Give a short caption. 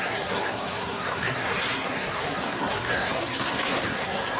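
Busy street ambience: a crowd of voices chattering, with horse hooves clip-clopping.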